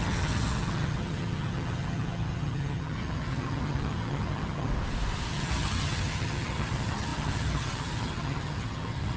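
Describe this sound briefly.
Traffic on a rain-wet city street: cars and buses passing one after another, tyres hissing on the wet road over running engines, each pass swelling and fading.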